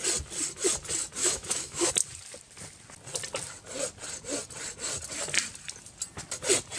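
Hand saw cutting through a tree trunk, about two to three rasping strokes a second, with a short pause a little before halfway.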